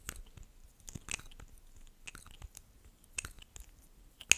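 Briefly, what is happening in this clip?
Close-miked wet mouth sounds.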